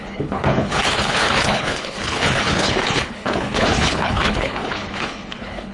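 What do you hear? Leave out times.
Kitchen handling noises.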